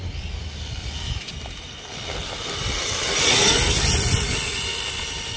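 Electric RC drift car (Yokomo YD2 chassis) running on concrete: a thin motor whine over tyre hiss, growing louder as it comes close about two and a half to three and a half seconds in, then easing off.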